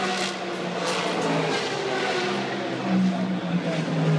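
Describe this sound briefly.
Race car engines running, their pitch rising and falling.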